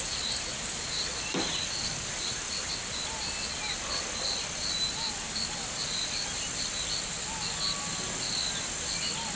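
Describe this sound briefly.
Field insects.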